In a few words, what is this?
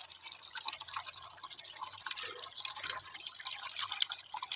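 pouring water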